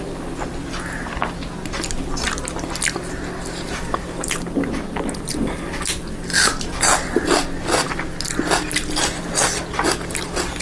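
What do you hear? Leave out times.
A person eating close to the microphone, chewing and crunching food with many small mouth clicks.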